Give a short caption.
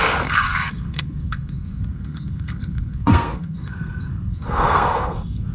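A hooked tambaqui thrashing and splashing at the water's surface in two bursts, over a steady low rumble of wind on the microphone.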